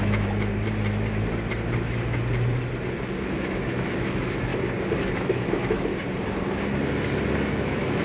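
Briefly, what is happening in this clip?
Toyota LandCruiser 80 Series driving over soft beach sand, heard from inside the cabin: a steady low engine note under a continuous rumble of tyres and bodywork, with a few light rattles.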